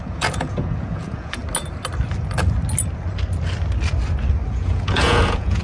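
A bunch of keys jangling and clicking as a key is worked in the cab door lock of a JCB 3DX backhoe loader, with a sharper, louder click about five seconds in.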